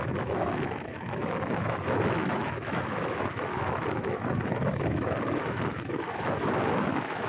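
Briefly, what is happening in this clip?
A vehicle driving along a road: a steady rushing drone of engine and moving air, wavering a little in loudness.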